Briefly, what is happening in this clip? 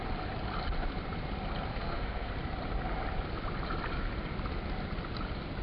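Steady sloshing and rushing of water as a fishing gill net is handled and lifted through the water by hand.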